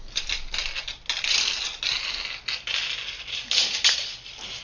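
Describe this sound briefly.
Steel tape measures being pulled out and run along a concrete floor: irregular bursts of rattling and scraping from the metal blades.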